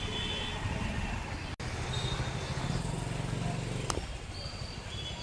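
Busy street traffic: cars and motor scooters passing, with a steady engine rumble that swells in the middle, and several short high-pitched tones over it. The sound drops out for an instant about one and a half seconds in.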